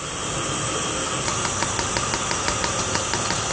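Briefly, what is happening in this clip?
Water in a glass hookah base as flavour powder goes in.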